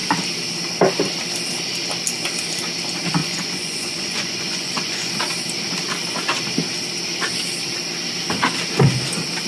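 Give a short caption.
Steady chirring of night insects such as crickets, with scattered clicks and a few louder thumps from dogs' claws and paws moving on wooden porch boards.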